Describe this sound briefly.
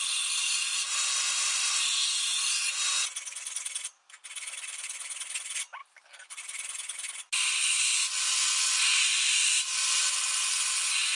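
Angle grinder grinding a san mai Damascus steel blade: the motor's whine alternates with the louder, harsher noise of the disc biting into the steel.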